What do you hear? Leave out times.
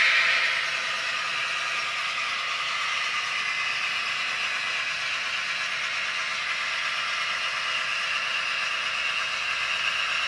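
Piko class 118 model diesel locomotive with a sound decoder, playing a diesel engine sound through its small speaker over the whir and rattle of the model running on the track.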